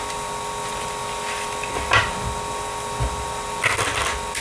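A deck of Bicycle playing cards being handled and riffle-shuffled: a couple of soft clicks, then near the end a quick run of card flicks as the two halves riffle together. A faint steady hum sits underneath.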